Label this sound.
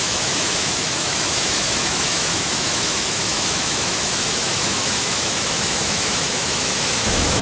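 water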